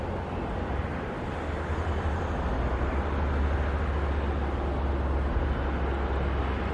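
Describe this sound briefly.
Airbus A330neo airliner on approach, its two Rolls-Royce Trent 7000 turbofans giving a steady jet rumble and hiss that grows louder as the aircraft comes closer.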